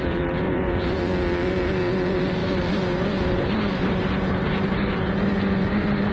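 Formula 2500 racing hydroplane's engine running flat out at a steady pitch, heard from on board the boat over a rush of wind and water; the pitch shifts slightly about three and a half seconds in.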